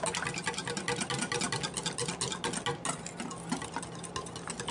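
Wire whisk beating heavy cream and cocoa powder in a stainless steel bowl: a fast, even run of metallic clicks as the wires strike the bowl, over a faint steady hum.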